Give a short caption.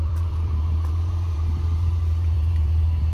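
A steady low rumble that grows slowly louder.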